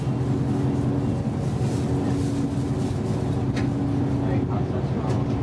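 City bus diesel engine running with a steady low hum, heard from inside the passenger cabin, with a couple of brief clicks or rattles from the bus about three and a half and five seconds in.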